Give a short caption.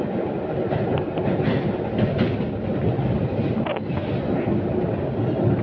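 LVS-86K articulated tram running along the track at speed, heard through an open window vent: a steady rolling rumble of wheels on rails with scattered short clicks.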